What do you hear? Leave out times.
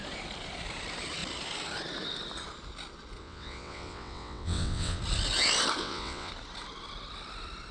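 Radio-controlled cars driving on a dirt track, their motors whining up and down in pitch as they speed up and slow, over the rush of tyres on dirt.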